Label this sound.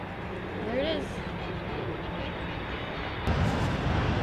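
jet aircraft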